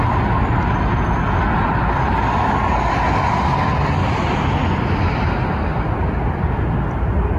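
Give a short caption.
Distant traffic noise: a steady low rumble with a vehicle passing.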